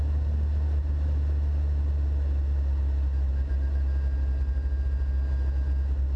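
McLaren 650S twin-turbo V8 idling steadily, a deep even drone heard from inside the cabin, with a faint steady high whine joining about three and a half seconds in.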